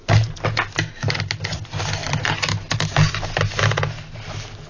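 Hard plastic toy parts and cardboard packaging being handled as a plastic mech-suit armor piece is worked out of its box tray: irregular clicks, scrapes and rustles, the sharpest about a third of a second in and again a little after three seconds in.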